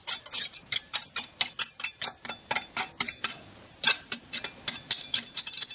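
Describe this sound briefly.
Steel trowel scraping excess mortar from the joints of a brick arch.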